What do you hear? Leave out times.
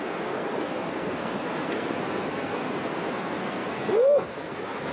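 Small mountain creek rushing steadily.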